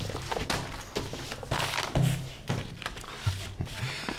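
A run of irregular knocks and thunks with paper handling, as of documents and drawers being rummaged through in a hurried search.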